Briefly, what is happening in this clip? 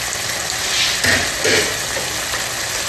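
Chicken and potato chunks simmering in a brown sauce in a stainless-steel skillet, a steady bubbling sizzle.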